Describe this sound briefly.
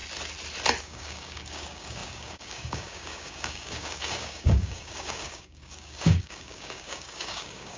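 Clear disposable plastic gloves crinkling and rustling as hands handle a twisted cotton shirt and band it with a rubber band.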